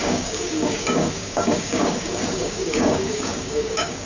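Onion-and-spice masala sizzling in oil in a steel kadhai, stirred with a plastic spatula that scrapes across the pan about once a second over a steady frying hiss.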